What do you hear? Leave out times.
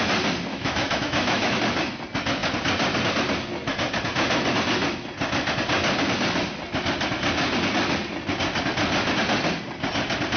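Freight train of covered hopper cars rolling past, steel wheels clattering loudly on the rails.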